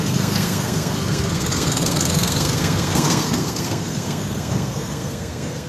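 Engine of a HAMM 311 single-drum road roller running steadily at idle, easing a little in the second half.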